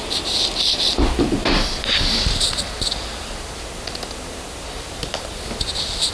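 Two sharp clicks about half a second apart, a little over half a second in, followed by a few fainter ticks, over near-silent room tone: clicks of someone working at a computer.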